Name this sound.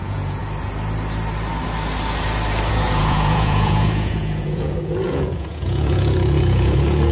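race car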